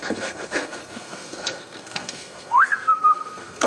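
A few light clicks and knocks of a hand tool at the wheel, then a person whistling near the end: one note that slides up and then holds steady for about a second.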